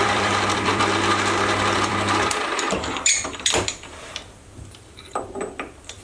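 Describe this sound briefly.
Mini metal lathe running while a centre drill in the tailstock chuck drills into the spinning workpiece.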